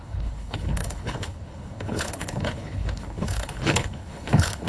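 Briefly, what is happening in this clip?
Cordless ratchet turned by hand on a bolt, its pawl clicking in irregular strokes.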